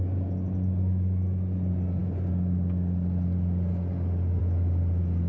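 Cabin drone of a Saab 340's twin General Electric CT7 turboprops in flight after takeoff: a loud, steady, low propeller hum with a fainter tone above it.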